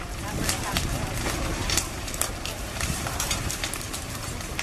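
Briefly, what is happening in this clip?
A house fire burning hard.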